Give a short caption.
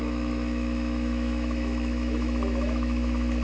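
JASSY capsule espresso machine's vibratory pump humming steadily as it pushes water through the capsule and espresso runs into the cup, getting slightly louder as the shot goes on.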